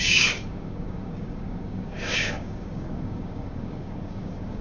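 A man's forceful exhalations with the effort of an oblique twist: one strong breath at the start and a softer one about two seconds in.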